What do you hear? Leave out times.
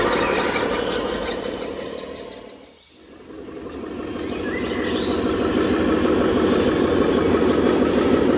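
Radio-controlled model trucks driving over sand: a steady whine from their small electric motors and gearboxes.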